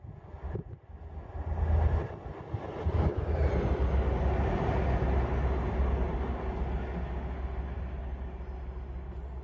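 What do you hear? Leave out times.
Class 57 diesel-electric locomotive running light engine, its EMD two-stroke diesel engine rumbling deeply as it passes.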